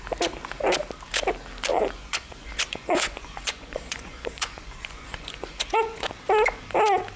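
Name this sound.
puppy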